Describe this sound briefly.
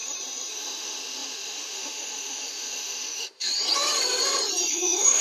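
RC rock crawler's brushless outrunner motor and 3D-printed gearbox whining steadily under load as the truck climbs a steep ramp.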